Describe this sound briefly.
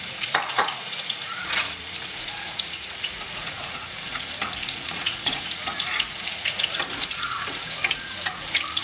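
Maida-coated baby corn pieces deep-frying in hot oil in a kadai: a steady, dense crackling sizzle with a few louder pops. This is the first of two fryings, taking the pieces toward brown.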